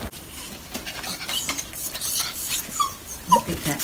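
A small dog whimpering: a few short high whines about three seconds in.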